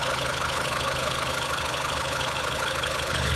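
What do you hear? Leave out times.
Renault Megane 1.6i K7M703 eight-valve inline-four petrol engine idling steadily in the engine bay.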